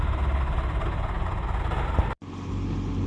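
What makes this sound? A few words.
diesel engine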